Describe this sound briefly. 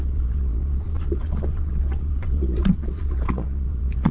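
Fishing boat's engine running with a steady low hum.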